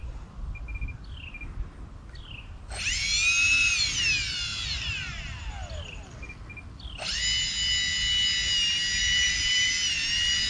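Twin electric ducted fans of an E-flite A-10 Thunderbolt II RC jet spooling up with a high whine, winding down over a few seconds, then spooling up again about two-thirds of the way in and held steady. Short falling bird chirps come before the first run-up, and wind buffets the microphone with a low rumble.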